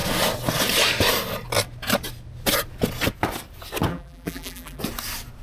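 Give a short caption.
Cardboard boxes being slid off a stack and handled.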